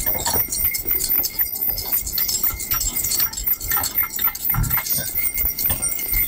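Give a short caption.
Hoofbeats of a pair of small harness horses pulling a wagon along a snow-packed road, a dense, irregular run of clicks and knocks.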